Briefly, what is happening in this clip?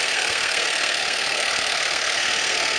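Vintage farm tractors, including a Massey Ferguson 135, driving slowly past one after another, their engines running steadily at low speed.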